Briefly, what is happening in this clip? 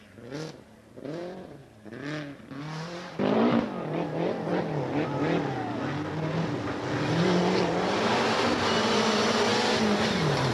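Group A rally cars with turbocharged four-cylinder engines (Lancia Delta Integrale, Toyota Celica GT-Four) passing at full speed on a gravel stage. The engines rev up and drop back through gear changes while the tyres spray gravel.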